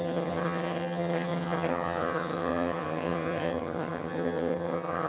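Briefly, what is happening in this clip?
A stunt motorcycle's engine and a sports car's engine revving together, their pitch rising and falling repeatedly as both spin their rear wheels in circles.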